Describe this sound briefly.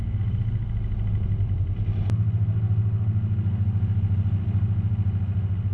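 Grob 109B motor glider's piston engine and propeller running steadily, heard from inside the cockpit with a fast, even throb.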